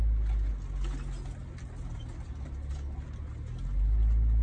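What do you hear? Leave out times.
Jeep Wrangler Rubicon driving slowly on a rough dirt trail, heard from inside the cab.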